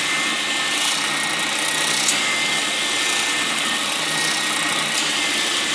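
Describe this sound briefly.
Triton oscillating spindle sander running steadily with a wavering whine while an end-grain oak block is pushed along its sanding drum and planed flat against the jig's fences.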